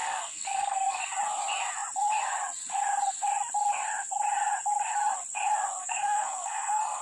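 White-breasted waterhens calling: a loud, unbroken run of repeated notes, about two a second.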